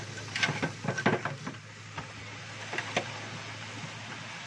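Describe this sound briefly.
Light dump truck's diesel engine running steadily. After a cut, the engine holds a steady higher speed as the tipper bed is hoisted to dump its load of fill soil, with irregular knocks and rattles as the load slides out.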